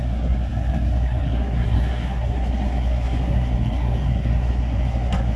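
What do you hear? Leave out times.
A vehicle engine running steadily with a low hum.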